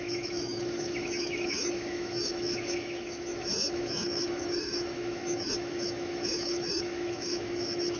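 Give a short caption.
Northern cardinal nestlings begging for food.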